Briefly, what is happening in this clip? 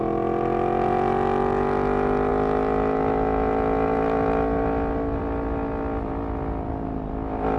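Yamaha MT-10's crossplane inline-four with a decat exhaust, heard from onboard while riding.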